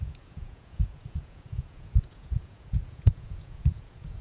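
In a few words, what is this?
footsteps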